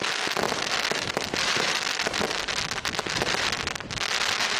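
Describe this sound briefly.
Consumer fireworks cakes firing: a dense, continuous crackle of many small pops from bursting crackling-star effects.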